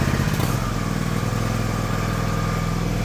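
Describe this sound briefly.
John Deere LX178 lawn tractor's Kawasaki liquid-cooled twin-cylinder engine running high on its newly fitted carburetor, with the throttle cable unhooked.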